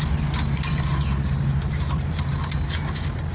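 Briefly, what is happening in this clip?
Light metallic clicks and clinks at irregular intervals as the wire fan guard, a wire and cable ties are handled, over a steady low hum.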